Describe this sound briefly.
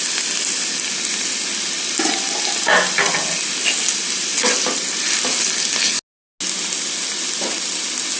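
Pumpkin pieces frying in hot mustard oil in a metal pan, sizzling steadily while a steel spoon stirs them, with sharp clicks and scrapes of the spoon against the pan now and then.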